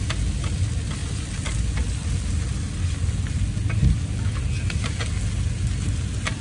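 Burger patties sizzling on a steel flat-top griddle, with a metal patty press and spatula scraping and clicking against the plate. One louder knock comes about four seconds in.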